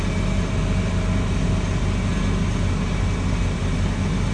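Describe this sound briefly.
Steady low rumble of a car driving.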